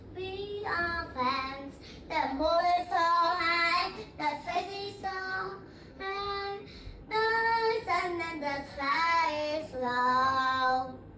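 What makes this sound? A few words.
child singing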